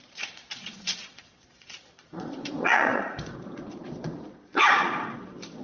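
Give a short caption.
Labradoodle puppies barking: about four short, high-pitched barks.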